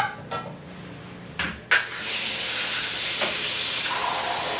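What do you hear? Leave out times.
Home cooking sounds: utensils clinking and knocking against cookware.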